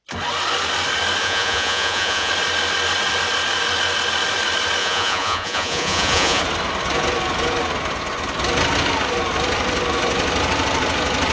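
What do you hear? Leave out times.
T-40 tractor's D-144 two-cylinder air-cooled diesel running after its rebuild.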